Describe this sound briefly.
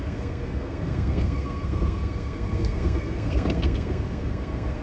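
Osaka Monorail 1000 series train running on its rubber-tyred straddle-beam guideway: a steady low rumble.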